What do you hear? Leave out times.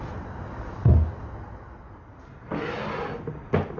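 Bottles being unpacked from a cloth tote bag and set down on a kitchen countertop.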